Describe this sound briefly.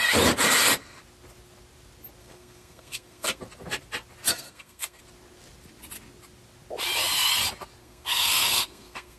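Cordless drill driving screws into the wooden boards of a bench frame.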